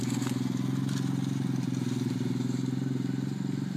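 Small engine of a ride-on vehicle with a homemade snowplow running steadily at an even speed while plowing a driveway.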